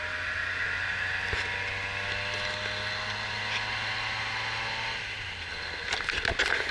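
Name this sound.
car engine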